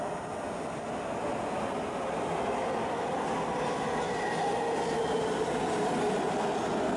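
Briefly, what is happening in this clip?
MARTA rapid-transit train pulling into an underground station: a whine that falls slowly in pitch as the train slows, over the steady rumble of wheels on the rails.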